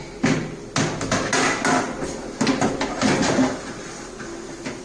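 Kitchen handling noise: a run of sharp knocks and clicks, like hard kitchenware or oven hardware being moved, over the first three and a half seconds.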